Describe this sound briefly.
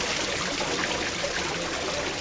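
Water from a stone garden fountain trickling and splashing steadily as thin streams fall from the basin rim and a clay spout into the pool below.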